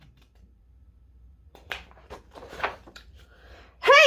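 Paper picture-book pages being turned: after a near-silent first half, a few short paper flicks and rustles starting about two seconds in.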